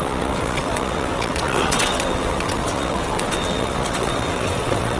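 Steady city street traffic noise, with scattered light clicks.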